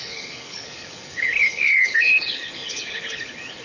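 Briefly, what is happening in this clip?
Wild birds calling in a chorus of high chirps and short phrases.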